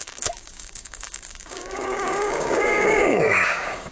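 A man's strained groan of effort that builds from about halfway in and drops sharply in pitch near the end, as he pulls hard on a fastened hook-and-loop strap that holds.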